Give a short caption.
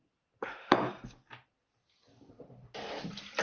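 Water from a tap running into a sink and splashed from cupped hands.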